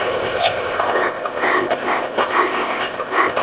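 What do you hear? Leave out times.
Cricut Explore Air 2 cutting machine engraving acrylic with its metal engraving tip: the carriage and roller motors whir, changing pitch as the head moves, with a few brief breaks.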